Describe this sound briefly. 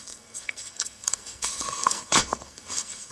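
An airsoft MP5 replica being handled: scattered sharp plastic clicks and rattles of its parts, with rustling of hands and fabric.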